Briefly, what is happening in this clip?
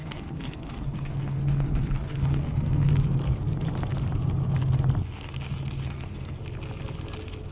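Bicycle tyres crunching and crackling over a dry dirt and gravel path, with many small clicks and rattles from the bike, and wind buffeting the microphone as a low rumble.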